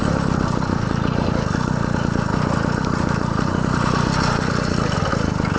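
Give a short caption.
Small gas engine of a motorized bicycle running steadily while the bike is ridden along a dirt trail.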